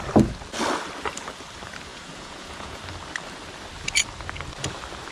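Metal pipes and clamp fittings handled against a plastic kayak: a low knock under half a second in, a short rustle, then scattered small clicks and a sharp metallic click about four seconds in.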